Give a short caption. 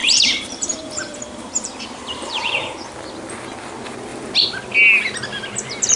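Small birds calling in scrubland: short, high chirps and call phrases scattered throughout.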